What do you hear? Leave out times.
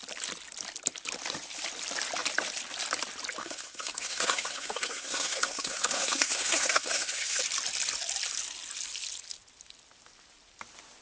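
Water pouring from a plastic bottle into a pot of bean sprouts and fish, splashing onto the ingredients.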